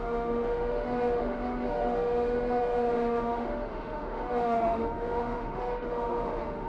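Claas Jaguar 830 forage harvester heard from inside its cab, its engine and chopping drum running steadily under load with a whine of several steady tones as it picks up and chops a windrow of dry grass. The pitch sags briefly about four and a half seconds in and comes back up.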